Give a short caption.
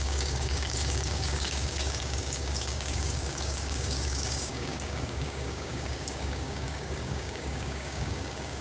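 Vegetable pakoras deep-frying in hot oil in a pan, a steady crackling sizzle, with a wooden spatula now and then scraping and turning them.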